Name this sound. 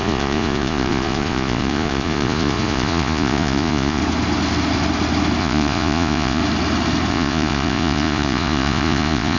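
construction machinery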